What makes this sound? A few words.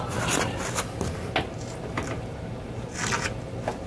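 ticks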